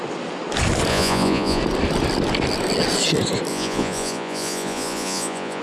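Shimano Sephia Ci4+ spinning reel being worked, with a sudden rattle about half a second in and then irregular mechanical clicks for a couple of seconds, over the steady rush of the river.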